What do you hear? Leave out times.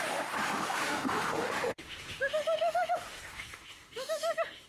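Water splashing, growing steadily louder.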